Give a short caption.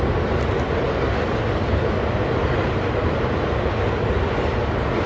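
Loaded iron-ore gondola wagons of a long freight train rolling past, their steel wheels making a steady, even rolling noise on the rails.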